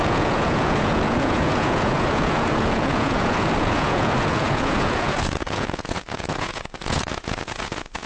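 Loud, steady road and wind noise picked up by a dash cam in a moving car. About five seconds in, the noise breaks up into choppy knocks and dropouts as the camera is jolted loose.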